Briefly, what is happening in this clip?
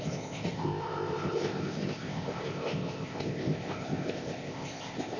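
Passenger train running at speed, heard from on board: a steady noise of the wheels on the rails and the moving coach.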